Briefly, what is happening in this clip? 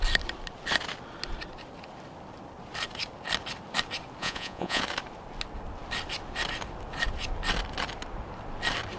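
Dry wood shavings crackling and rustling as they are fluffed and pressed together by hand, a run of irregular crisp clicks.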